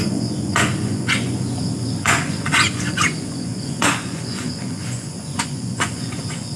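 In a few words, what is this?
crickets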